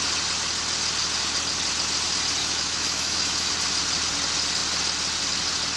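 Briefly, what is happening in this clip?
Heavy military truck diesel engines running steadily, a constant low drone.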